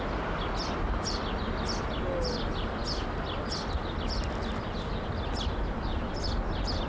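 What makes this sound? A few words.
birds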